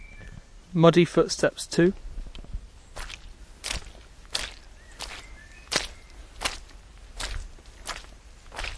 I recorded these footsteps with a ZoomH1N handy recorder. It was recorded on a peat bog nature reserve after a lot of rain.
steps, squish, natural, walking, step, mud, hike, walk, zoomh1n, ground, foot, feet, folly, run, running, footstep, unedited, muddy, dirt, underfoot, footsteps, wet, puddle